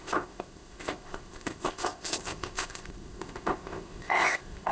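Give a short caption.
A small paracord neck knife chopping an onion on a wooden cutting board: a string of irregular knocks as the blade meets the board.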